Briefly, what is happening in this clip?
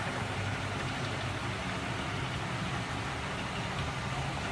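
Homemade magnet-engine rig running steadily: a small 12 V DC electric motor spins its crankshafts and magnet rotors, giving a continuous mechanical running noise with a low hum.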